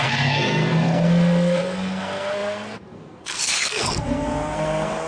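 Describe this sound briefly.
Car-chase tyre squeals in long wavering tones over a revving car engine.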